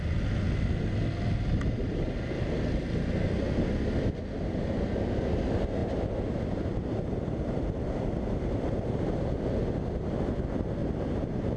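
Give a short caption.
Wind rushing over a helmet-mounted camera's microphone, with a BMW F750GS motorcycle's parallel-twin engine running underneath at road speed.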